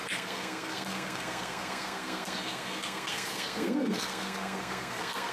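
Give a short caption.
Close-up eating sounds of braised pig's head eaten by hand: wet chewing, lip smacks and small mouth clicks.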